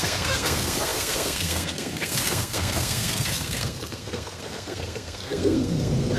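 Film soundtrack of a heavy rainstorm: steady downpour with booming crashes as a wooden shelter is smashed apart. It eases for a moment, then near the end a low sound slides down in pitch and the din swells again.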